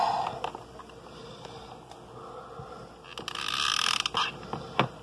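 Handheld hot glue gun in use: faint clicking and creaking of the trigger's ratchet feed as it pushes the glue stick through. There is a brief rustle about three and a half seconds in and a sharp click near the end.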